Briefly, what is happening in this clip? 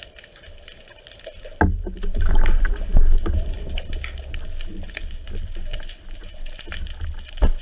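Underwater camera audio.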